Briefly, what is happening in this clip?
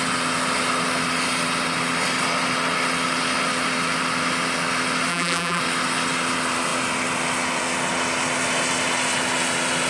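Turbine-powered Vario scale model helicopter spooling up.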